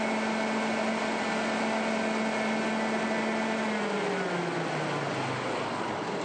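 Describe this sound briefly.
Propane-fired Onan 30 kW generator set running steadily.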